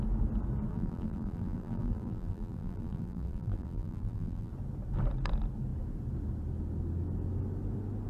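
A car's engine and tyre noise heard from inside the cabin while driving, a steady low drone, with a brief sharp click or rattle about five seconds in.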